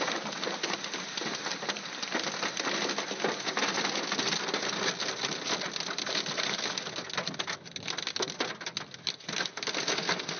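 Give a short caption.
Torrential rain and hail drumming on a car's roof and windshield, heard from inside the cabin as a dense, steady hiss packed with small impacts.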